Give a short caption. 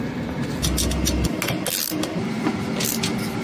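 Metallic clinks, taps and jangles of hand assembly work on a motorcycle: the links of a roller drive chain rattling as it is handled, and tools and parts clicking against metal.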